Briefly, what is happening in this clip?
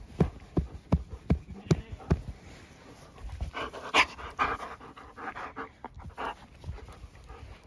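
A large dog panting and snuffling right at the microphone while being petted.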